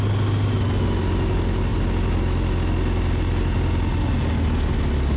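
Kitfox light aircraft's engine and propeller running in a steady drone during slow flight with full flaps, the low hum shifting slightly near the end.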